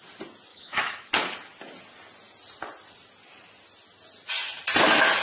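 Homemade spring-loaded lever axe splitting firewood on a chopping block: sharp knocks of the blade striking the wood, with a louder, longer burst of knocking and clatter about four and a half seconds in.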